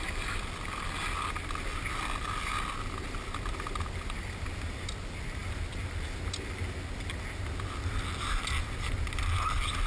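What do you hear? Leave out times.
Wind buffeting a GoPro helmet camera, heard as a low, uneven rumble.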